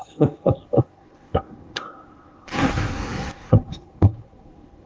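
A scattering of faint, sharp clicks and knocks, about seven in all, with a short rustling hiss about three seconds in.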